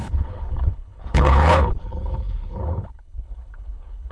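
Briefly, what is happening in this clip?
Muffled water sloshing and splashing around a landing net at the surface as a fish is netted, with knocks and clicks from the net and its frame, heard through a camera mounted on the net. Low wind rumble on the microphone runs underneath.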